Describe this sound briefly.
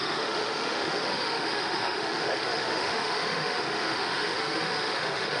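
Flaming torch burning steadily, a continuous rushing noise, as it heats the air inside a large paper festival balloon during inflation. Voices can be heard faintly under it.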